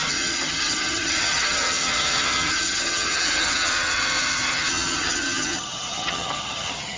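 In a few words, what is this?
tile saw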